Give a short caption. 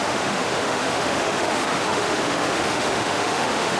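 Steady, even rushing noise with no separate events.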